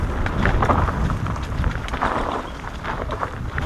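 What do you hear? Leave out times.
Mountain bike riding fast down a dirt forest singletrack: knobby tyres rolling over packed earth and dry leaves, with frequent knocks and rattles from the bike jolting over roots and bumps. A low rumble of wind on the camera microphone runs underneath.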